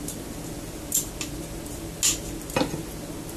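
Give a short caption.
Kitchen tongs clicking and tapping against plates as cooked shrimp are picked up and set on a platter of rice: about eight sharp, irregular clicks.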